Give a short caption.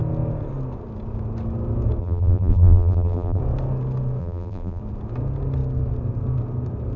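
Alfa Romeo Giulia's 2.2 four-cylinder turbodiesel heard from inside the cabin while being driven hard on a wet track. The engine note repeatedly climbs and drops as the car accelerates and lifts between corners, over a steady low rumble.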